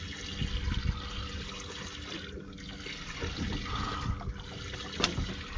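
Water sloshing and lapping against a boat's hull, uneven and washing, over a faint steady hum, with one sharp click about five seconds in.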